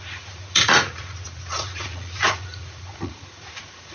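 A new ballpoint pen being scribbled on a scrap to start the ink flowing, a few scratchy strokes with a sharp knock about half a second in, over a low steady hum.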